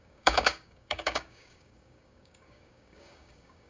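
Computer keyboard keys being typed in two quick bursts of a few strokes each, about half a second in and again about a second in, followed by a couple of faint clicks.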